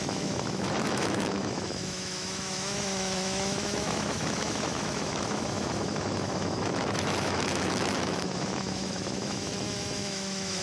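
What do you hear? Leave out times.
Motor and propellers of the aircraft carrying the camera, running steadily. It is a hum of several tones that drift slightly up and down in pitch, with wind rushing over the microphone.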